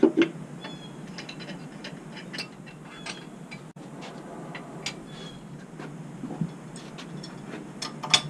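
Irregular metal clicks and clanks of hand tools working on a bare 6.4 Hemi engine block, with a ratchet wrench turning at its far end. The sharpest clanks come about a third of half a second in, twice just under half a second in, and near the end.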